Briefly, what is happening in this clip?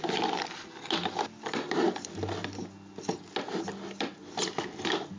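Wooden play-food pieces being tossed with wooden salad servers in a toy bowl: irregular clattering knocks and clicks of wood on wood and against the bowl, with some rubbing.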